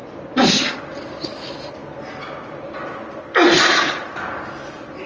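A man's forceful breaths of effort while lifting a weight: a short, sharp exhale under a second in, then a louder, longer one about three and a half seconds in.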